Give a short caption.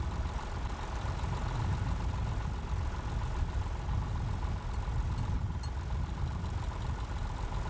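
Vintage tractor engine running steadily under load while pulling a plough.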